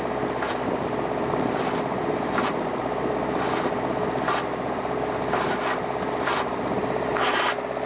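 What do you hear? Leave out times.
Bobcat 334 mini excavator running with a steady engine note and a held whine, with many sharp clicks and knocks from the machine throughout.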